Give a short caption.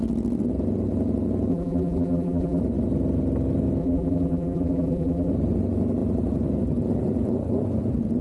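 Aprilia RSV4 1100 Factory V4 engine through a Racefit exhaust. It runs steadily at low speed with wind noise.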